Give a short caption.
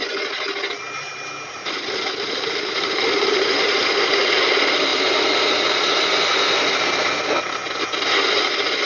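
Proxxon PD 250/e mini lathe running while its tool takes light facing cuts across a steel disc: a steady mechanical whir with cutting scrape that dips briefly several times.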